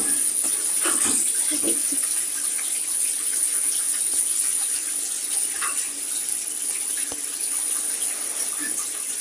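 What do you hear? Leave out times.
Bathtub tap running steadily.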